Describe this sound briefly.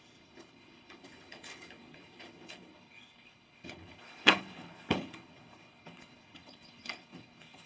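Enclosed cargo trailer's rear ramp door being unlatched and lowered, with scattered metal clanks and knocks.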